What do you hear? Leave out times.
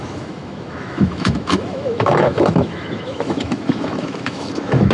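A run of clicks and knocks from inside a parked car: a car door unlatching and swinging open.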